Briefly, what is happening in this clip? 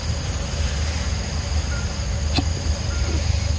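Forest insects buzzing in a steady high drone over a constant low rumble.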